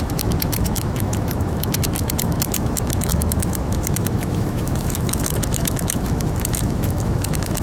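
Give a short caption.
A squirrel crunching a tortilla chip right next to the microphone: rapid, crisp, irregular crunching clicks, coming in quick clusters between short pauses, over a low steady rumble.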